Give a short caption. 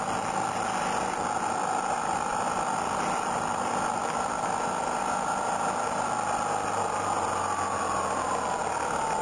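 Motorcycle engine running under way with heavy wind noise, heard from on board behind the windscreen.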